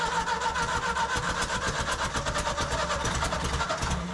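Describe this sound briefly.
Ford tractor engine turned over on its electric starter.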